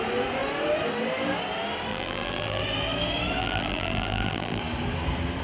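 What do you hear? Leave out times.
Electric multiple unit pulling away, its traction motors whining in several tones that rise steadily in pitch as it gathers speed.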